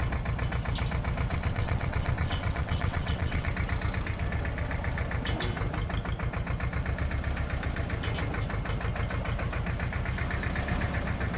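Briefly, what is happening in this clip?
SAME tractor's diesel engine running, heard from the driver's seat as the tractor moves.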